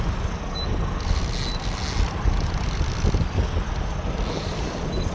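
Steady rumble of wind and motor noise aboard a fishing boat trolling over choppy water, with a brief hiss about a second in.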